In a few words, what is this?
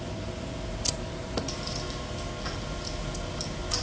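poker chips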